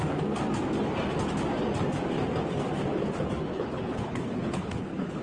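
Miniature railway train running, heard from aboard an open passenger car: a steady rumble of the wheels on the track with a quick, irregular run of clicks as they pass over rail joints.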